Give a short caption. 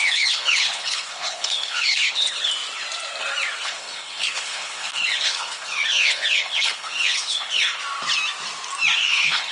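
Eating sounds: many quick wet clicks and smacks of fingers squishing rice and curry on steel plates, and of lips and chewing. Small birds chirp through it.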